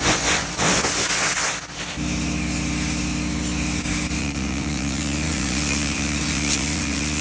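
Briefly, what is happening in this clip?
Pressure washer's engine running steadily.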